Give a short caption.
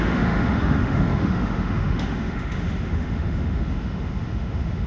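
City street traffic: a steady low hum of road traffic.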